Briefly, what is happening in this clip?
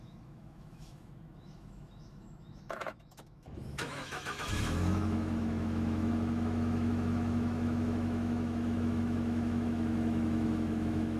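Nissan NV350 Caravan's QR20DE 2.0-litre inline-four petrol engine, heard at the exhaust tailpipe.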